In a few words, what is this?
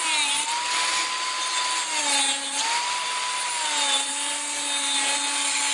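angle grinder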